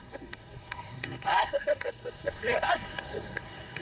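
Two short human vocal exclamations, one about one and a half seconds in and one near three seconds, over a low steady background hum.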